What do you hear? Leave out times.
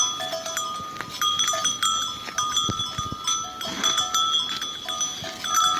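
Bells on grazing cattle and goats clanking irregularly as the animals move and feed, several bells at different pitches ringing over one another.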